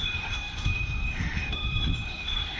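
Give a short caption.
Livestock bells ringing in long steady tones, with repeated animal calls, over a low rumble.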